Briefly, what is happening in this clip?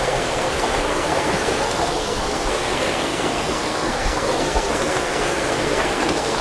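Steady rush of water spilling from the return pipes into the fish vats of a recirculating aquaculture system.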